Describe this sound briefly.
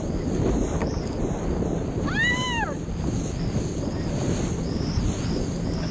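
Heavy wind buffeting a handheld action camera's microphone and water rushing beneath an inflatable banana boat moving fast over the sea.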